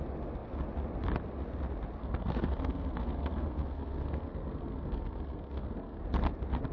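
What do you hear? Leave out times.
Wind buffeting an action camera's microphone on a bicycle descending a paved road at speed, with tyre and road rumble and scattered knocks and rattles as the bike runs over the road surface.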